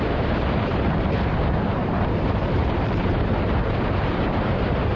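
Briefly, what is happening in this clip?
Heavy wind buffeting on the action-camera microphone at about 85–90 km/h, with a Yamaha Exciter's single-cylinder four-stroke engine running steadily underneath.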